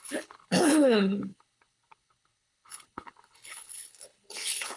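A woman's short voiced sound, falling in pitch, about a second in. Then a single sharp click and a soft paper rustle as a picture book is handled and lowered.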